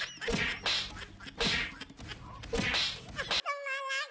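A rapid series of loud slaps and whacks landing on a person's head, about eight blows in three and a half seconds. They stop suddenly, and a snickering laugh follows near the end.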